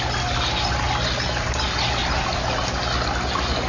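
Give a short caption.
Steady trickling water with small birds chirping over it, over a low steady hum.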